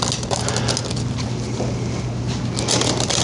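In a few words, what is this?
playing cards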